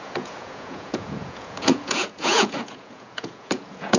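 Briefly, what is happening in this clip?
A cordless drill-driver runs in short bursts as it drives bolts into a plastic feeder trough's end piece. Knocks and scraping come from the plastic trough and its fittings being handled.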